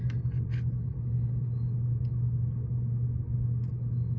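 A steady low hum, with a few light clicks and taps as wet rocks are handled in the fingers.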